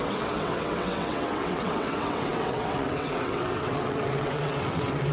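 A pack of dirt-track race cars running laps, several engines at high revs overlapping in a loud steady drone, with one engine's note growing stronger past the middle.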